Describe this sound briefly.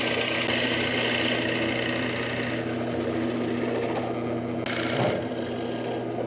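Rikon drill press running, its Forstner bit boring holes in a poplar board: a steady motor hum under the rough noise of the bit cutting into the wood.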